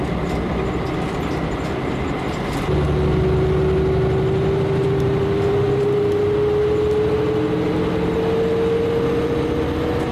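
Bus engine heard from inside the cabin on a bumpy road, with faint rattling. About three seconds in it gets louder and a whine sets in, rising slowly in pitch as the bus gathers speed.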